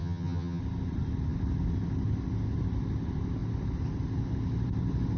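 An engine running steadily at an even low rumble, with one short sharp knock about four and a half seconds in.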